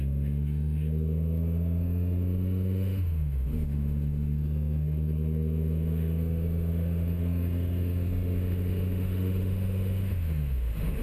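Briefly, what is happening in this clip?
Volkswagen Gol engine heard from inside the cabin, pulling up through the gears.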